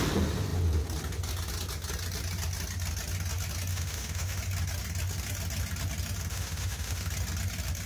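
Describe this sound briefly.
A 383 Mopar big-block V8 running on an engine stand with open headers and no mufflers.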